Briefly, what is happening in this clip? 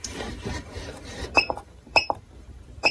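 Herpstat reptile thermostat giving a short high beep at each button press as its menu is stepped through: four quick chirps.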